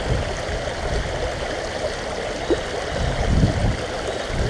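Shallow creek riffle rushing steadily over rocks, with uneven low rumbles underneath.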